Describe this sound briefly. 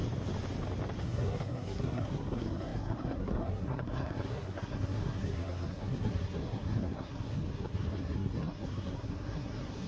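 Heavy wind buffeting the microphone on a moving motorbike, over a steady low engine and road rumble.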